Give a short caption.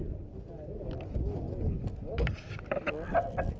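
Steady low rumble of the fishing boat and the sea.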